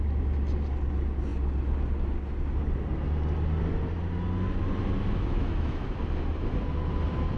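Suzuki Bandit motorcycle on the move: its inline-four engine runs under a steady, heavy rush of low wind and road noise, and the engine note climbs gradually through the second half.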